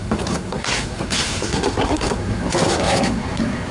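Cardboard toy box being handled: a string of light knocks and taps with short scrapes and rustles as hands grip and turn it, the sharpest knock about three quarters of the way through.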